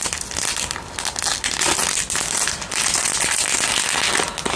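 Small clear plastic jewelry bag crinkling and crackling in the hands in irregular rustles as a ring is worked out of it.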